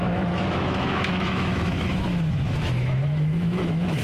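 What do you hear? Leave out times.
Race UTV engine at full throttle on a steep dirt hill climb, revving high.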